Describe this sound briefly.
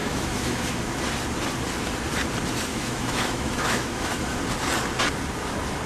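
Cooking sounds at a street-food burger stall: scattered clinks and knocks of metal utensils and cookware over a steady hum of a fan.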